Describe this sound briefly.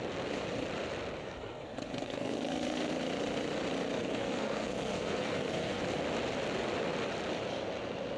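KTM 450 XC-W's single-cylinder four-stroke engine under way on a dirt trail, its pitch rising and falling with throttle changes.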